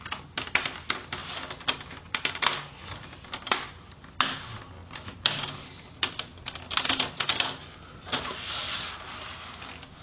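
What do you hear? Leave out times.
Plastic retainer clips of a laptop LCD bezel popping loose one after another as the bezel is worked off the display by hand: irregular sharp clicks and snaps, with short stretches of plastic rubbing between them.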